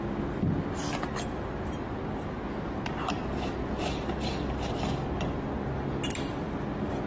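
A dull knock as a metal espresso portafilter is tapped down on a rubber tamping mat. It is followed by a scatter of light metal clicks and scrapes as the dosing funnel is lifted off and a distribution tool is fitted onto the basket of ground coffee.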